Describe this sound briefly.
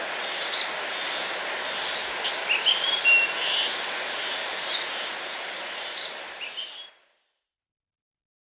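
Birds chirping over a steady rushing background noise.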